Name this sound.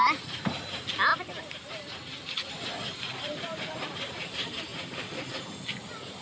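spray gun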